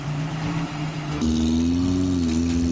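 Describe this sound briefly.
Suzuki Vitara 4x4 engines revving under load during a tow out of a ditch, the revs climbing and falling several times; this first pull does not get the stuck vehicle out.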